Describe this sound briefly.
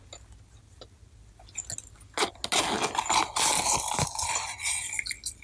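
Hands handling a small plastic novelty makeup case.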